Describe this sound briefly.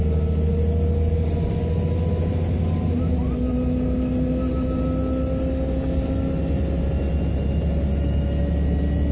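A Volvo B7R coach's six-cylinder diesel and drivetrain heard from inside the saloon on the move: a steady low rumble with a whine that climbs slowly as the coach gathers speed.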